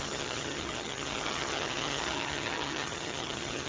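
Steady, even hiss of room tone, with no distinct events.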